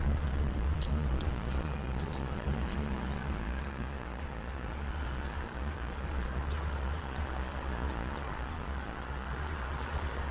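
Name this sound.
vehicle engine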